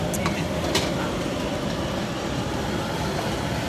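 Steady background din of a busy street market, with a couple of short crackles in the first second.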